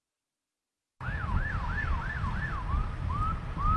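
Emergency vehicle siren on a fast yelp, sweeping up and down about three times a second, cutting in suddenly about a second in. Near the end the sweeps break into shorter rising chirps, over a low rumble.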